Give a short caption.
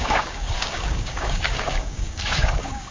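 Water splashing and sloshing in a shallow stream, with many irregular small splashes and clicks and a low wind rumble on the microphone.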